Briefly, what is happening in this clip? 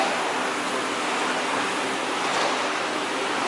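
Double-chuck veneer peeling lathe running as it peels a log into a continuous veneer sheet: a steady machine noise with a motor hum that slowly rises in pitch.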